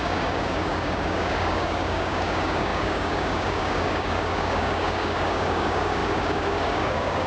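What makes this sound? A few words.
ship engine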